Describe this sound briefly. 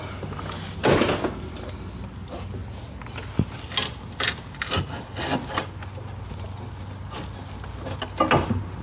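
Scattered knocks, clunks and rubbing as the original flooded lead-acid battery of a Polaris Sportsman 570 ATV is worked out of its tight compartment. About a dozen sharp knocks.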